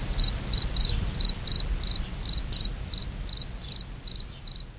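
A cricket chirping steadily, about three short chirps a second, over a low rumbling background hiss.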